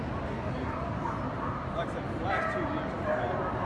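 A dog's short high calls over the steady chatter of a crowd, the loudest calls coming about two and a half seconds in and again near the end.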